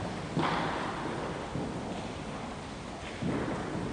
Via Wolkenstein, Bolzano BZ, Italia - 26.10.19 - Chiesa dei Cappuccini, interno
Interno della Chiesa dei Cappuccini. Il sacerdote spegne le candele e prepara la chiusura della Chiesa.
Registrato da Luisa Pisetta
26 October, 11:13